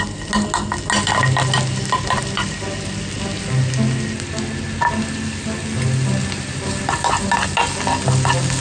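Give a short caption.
Garlic and chopped green onion frying in oil in a nonstick pan, with a faint sizzle and frequent clicks and scrapes of a spatula stirring.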